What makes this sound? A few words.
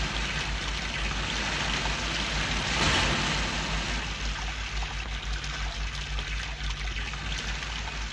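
stream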